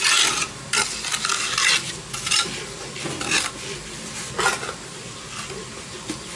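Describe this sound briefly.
Steel brick trowel scraping and slapping wet cement mortar on clay bricks, with sharp metallic clinks and taps as bricks are set and the mortar trimmed.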